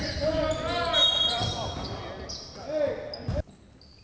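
Basketball game play on a hardwood gym court: the ball bouncing, sneakers squeaking and players' voices in a reverberant hall. The sound stops abruptly near the end.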